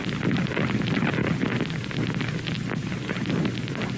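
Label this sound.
crackle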